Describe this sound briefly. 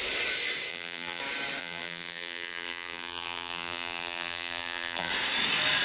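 Handheld electric circular saw ripping along a long wooden plank: a steady, loud cutting noise that does not break.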